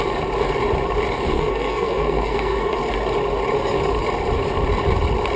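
Steady wind rumble on the microphone of a moving bicycle-mounted camera, mixed with the bike's rolling noise on tarmac. It starts abruptly at the outset and holds steady.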